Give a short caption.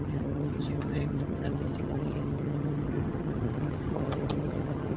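Airbus A320 cabin noise.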